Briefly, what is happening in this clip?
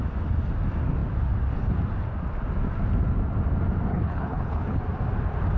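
KiHa 40-series diesel railcar running away along the track, its diesel engine and wheels rumbling low and steadily, fading gradually as it moves off.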